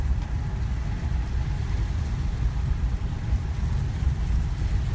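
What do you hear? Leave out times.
Car driving at a steady speed, heard from inside the cabin: a continuous low rumble of engine and tyres on a rough, wet road surface.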